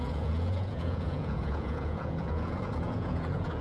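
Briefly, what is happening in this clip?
Banger racing cars' engines running, a steady, loud mix of engine noise.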